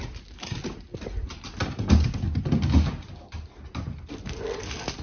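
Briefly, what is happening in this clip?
A small puppy playing tug-of-war with a plush rope toy, the toy rubbing and shaking in irregular bursts with the dog's play noises.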